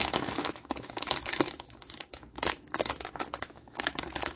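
Clear plastic hardware bag crinkling as it is handled and turned over in the hands, with irregular crackles throughout.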